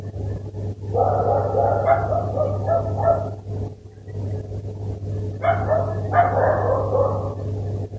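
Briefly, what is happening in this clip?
A dog barking faintly in three bouts of repeated barks.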